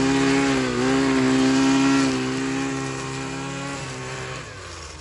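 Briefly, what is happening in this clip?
Husqvarna 129L 27 cc two-stroke string trimmer running at full throttle as its line cuts weeds and grass. The pitch sags and recovers again and again under load, the bogging down the owner puts down to a carburettor that needs adjusting.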